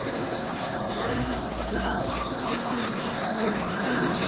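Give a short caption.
Wood-Mizer portable band sawmill running as it saws a log: the electric motor and band blade give a steady whir and hiss, with a constant hum underneath.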